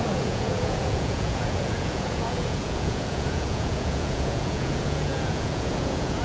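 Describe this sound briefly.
Floodwater of the swollen Melamchi River rushing in spate, a steady loud noise of churning, muddy water with no let-up.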